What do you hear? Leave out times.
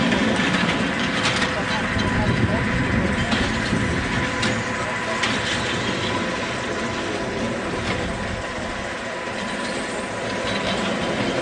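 Steel roller coaster car running on its track, a steady rumbling noise, with people's voices over it.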